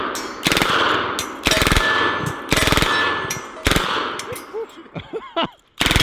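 Unsuppressed Ingram M10 (MAC-10) submachine gun in .45 ACP firing on full auto in short bursts of rapid shots, about one burst a second for the first four seconds. A last burst comes near the end after a pause.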